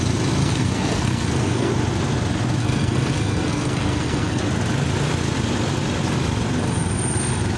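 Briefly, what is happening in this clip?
Motorcycle engine idling steadily, running after sitting unused for months.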